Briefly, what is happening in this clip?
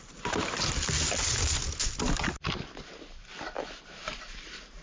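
Split firewood being picked up and loaded into a woven bamboo carrying basket: repeated wooden knocks and clunks as the pieces strike each other and the basket, with rustling of dry brush between them.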